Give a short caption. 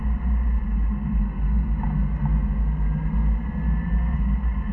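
Porsche flat-six engine running at track speed, heard from inside the cabin as a loud, steady low drone with road noise.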